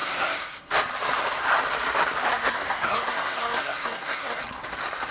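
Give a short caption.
Beef steak sizzling on a hot barbecue grill, a dense steady crackle of searing fat and juices.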